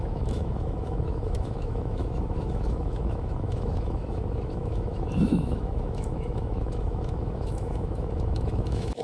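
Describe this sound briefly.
Steady low rumble of a running car heard from inside the cabin, with quiet chewing of a mouthful of fried chicken sandwich.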